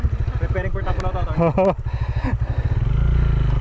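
Dirt bike engine idling with a quick low pulse. About three seconds in, the revs rise a little and it settles into a steadier drone as the bike moves off.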